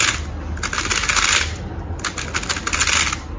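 Plastic 3x3 speed cube being turned fast through a T-perm algorithm: rapid clicking and clacking of the layers, in several quick bursts with short pauses between.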